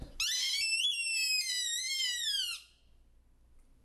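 Small plastic toy whistle blown by a toddler: one long shrill note of about two and a half seconds whose pitch climbs a little and then drops near the end.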